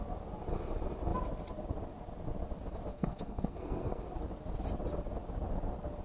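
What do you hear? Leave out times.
Curved grooming scissors snipping a poodle's curly facial fur.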